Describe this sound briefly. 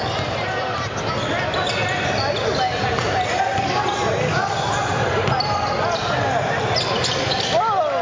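Basketball game in a gym: crowd voices and shouts echoing in the hall, with a ball bouncing on the court.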